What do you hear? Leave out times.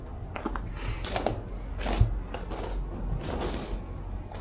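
Footsteps crunching on loose gravel at a walking pace, irregular.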